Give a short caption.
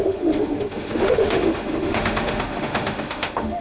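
Fantail pigeons cooing over and over in low repeated phrases.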